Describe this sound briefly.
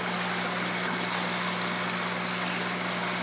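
Steady trickle of water running into an indoor koi pond over a constant low hum.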